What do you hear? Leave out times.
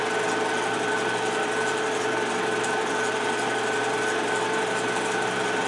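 Steady whirr and clatter of a film projector's motor and mechanism running, with a constant hum and hiss and no other sound.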